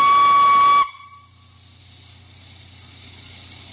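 Steam whistle of the 1948 Anglo-Franco-Belge narrow-gauge steam locomotive No. 362, blowing one steady high note that cuts off sharply about a second in. Steam then hisses out low around the cylinders, growing louder as the locomotive gets ready to pull away, over a low steady hum.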